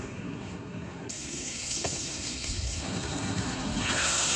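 A Jetboil camping stove's burner hissing under a pan of melted butter; about four seconds in, a piece of rainbow trout is laid into the hot butter and a louder sizzle starts.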